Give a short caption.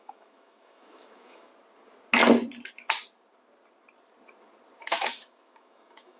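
Short knocks and clinks of hard plastic and metal coffee-grinder parts being handled and set down.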